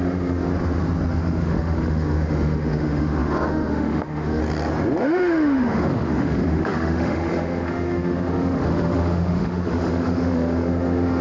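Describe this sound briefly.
Kawasaki Z750 motorcycle engine running under way, mostly at steady revs.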